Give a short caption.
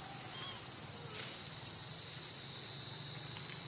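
Steady chorus of insects.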